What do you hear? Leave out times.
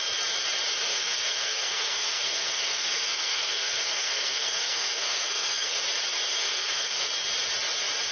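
Small brass gyroscope rotor driven by an air jet, spinning at about 85,000 to 95,000 rpm.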